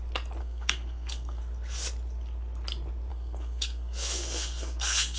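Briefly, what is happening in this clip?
Close-up eating sounds: scattered wet clicks and smacks of biting and chewing a pan-fried shiitake mushroom stuffed with meat.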